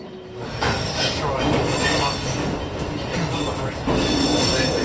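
A heritage railcar running along the track, heard from on board: a steady rolling rumble of wheels on rail that comes in loudly about a second in and swells again near the end.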